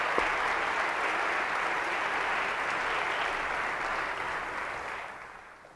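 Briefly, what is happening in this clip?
Audience applauding.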